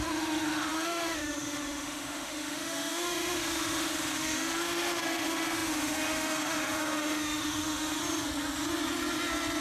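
FPV racing mini quadcopter with 2205 2300 kV brushless motors spinning 5-inch props, hovering low: a steady buzzing whine whose pitch wavers up and down with the throttle. It dips a little about one and a half seconds in, then swells again.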